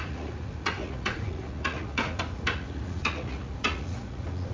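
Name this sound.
marker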